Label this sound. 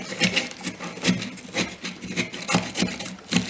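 grater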